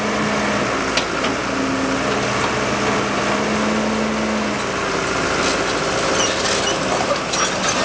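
Diesel engine of an old Case tracked excavator running as the machine travels and lifts its bucket, with a steady whine that stops about four seconds in. Sharp clanks and squeaks from the steel tracks come in over the last few seconds.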